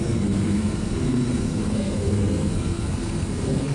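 Steady low rumble of lecture-hall room noise, with faint wavering murmur and no clear speech.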